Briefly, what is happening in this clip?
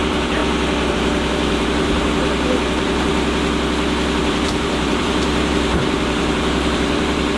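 Fire engine's engine running at a steady speed, a loud continuous drone with a low hum, as when it drives the truck's water pump to feed the hoses.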